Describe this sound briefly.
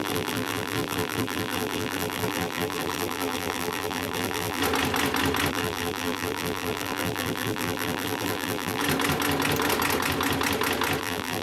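HIGHTEX 7273BV heavy-duty walking-foot industrial sewing machine stitching steadily through a thick multi-ply polyester lifting sling, a fast, even clatter of needle and feed strokes.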